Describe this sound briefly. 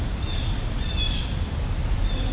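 Birds chirping in short repeated calls over a steady low rumble of outdoor background noise.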